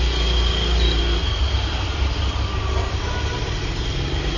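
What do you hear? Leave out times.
Cosmos 16-WFGR wall fan running, its airflow rumbling steadily on the microphone, with a faint high whine beneath.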